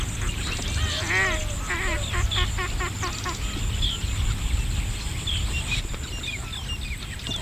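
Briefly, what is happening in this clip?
Birds calling over and over in short chirps and squawks, with a steady low rumble underneath.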